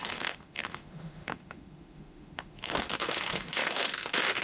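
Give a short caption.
Clear plastic zip-top bait bag crinkling as it is handled, in two spells with a quieter gap and a few sharp clicks between them.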